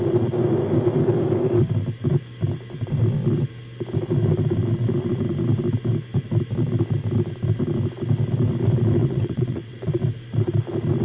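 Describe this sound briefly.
Seagate Enterprise Capacity 2.5-inch 7200 rpm hard drive spinning with a steady low hum and a few scattered head clicks.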